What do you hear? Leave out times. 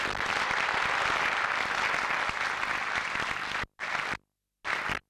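Theatre audience applauding.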